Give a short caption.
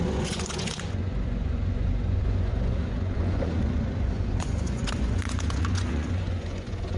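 Forklift engine running with a steady low rumble as the truck moves slowly, broken by several brief bursts of hiss.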